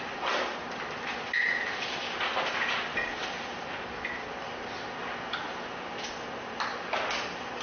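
Drawing on a board: a series of short scratchy strokes and taps, with a brief squeak about one and a half seconds in.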